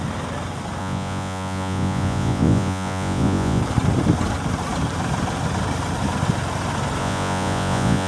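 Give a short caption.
Sonalika DI 47 RX tractor's diesel engine running steadily under load while its rotavator churns the mud and water of a flooded paddy field during puddling.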